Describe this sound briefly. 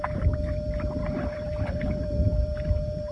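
Bare feet and hands sloshing and splashing through shallow muddy water, an irregular run of wet squelches and splashes from wading and groping in the mud.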